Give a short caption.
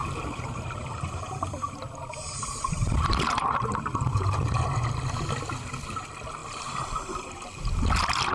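Scuba diver breathing through a regulator underwater.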